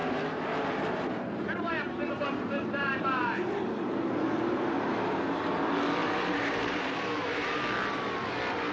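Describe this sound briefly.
A pack of winged sprint cars with V8 engines racing on a dirt oval. The engine pitch rises and falls as the cars go on and off the throttle through the turns.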